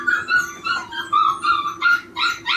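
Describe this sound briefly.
Fearful puppy whining and yelping in high-pitched, wavering cries that come in bouts with short pauses, rising at times to a howl-like wail: the sounds of a scared pup in distress.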